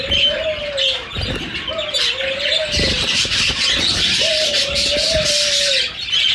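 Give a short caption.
Domestic canaries chirping and twittering steadily, with sharp clicks among the calls.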